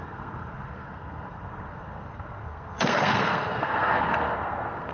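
A single .243 rifle shot about two and a half seconds in, its report rolling away in a long echo that fades over about two seconds. Two short sharp clicks follow near the end.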